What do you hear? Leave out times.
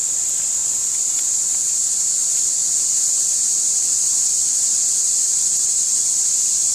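A chorus of insects buzzing in one steady, high-pitched drone that holds without a break.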